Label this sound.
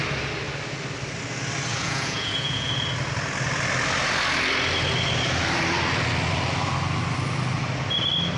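road traffic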